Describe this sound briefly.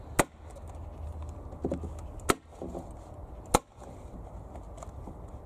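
Hand staple gun firing staples through a damp course plastic liner into a wooden planter box.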